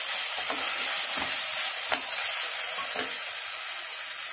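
Sliced onions, green chillies and ginger-garlic paste sizzling steadily in hot oil in a pressure-cooker pan, being sautéed to cook off the paste's raw smell. A wooden spatula stirs and knocks against the pan a few times, with one sharp tap about two seconds in.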